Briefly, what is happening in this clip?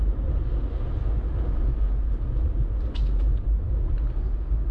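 Wind and road rumble on a GoPro's microphone on a moving bicycle: a steady low rumble, with a few sharp clicks scattered through.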